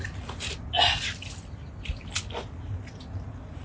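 Water splashing and dripping as a cast net is hauled out of the water, in scattered short splashes with one louder burst about a second in.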